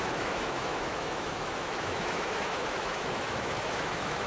Waves and tides, Sound of the waves
Zoom H6+ Rode NT4